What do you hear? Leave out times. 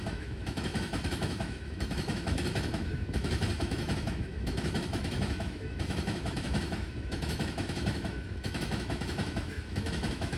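Loaded rock train of open-top gondola cars rolling past close by: a steady rumble of steel wheels on rail with a regular clacking beat as the wheel trucks pass.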